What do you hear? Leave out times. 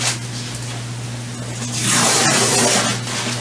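Blue painter's tape being pulled off the edge of a resin-coated canvas.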